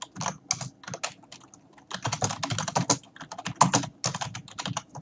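Typing on a computer keyboard: an uneven run of key clicks as a short phrase is typed out, with the keystrokes coming faster in the middle.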